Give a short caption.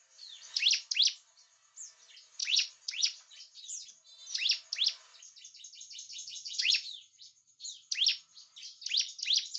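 Bar-winged prinia (ciblek) singing.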